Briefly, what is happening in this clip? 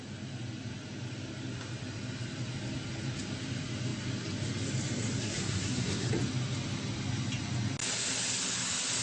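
A kitchen fan running with a low steady hum.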